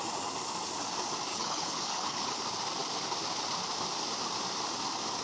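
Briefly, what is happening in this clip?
Small waterfall pouring between boulders into a shallow rock pool: a steady, unbroken rush of splashing water.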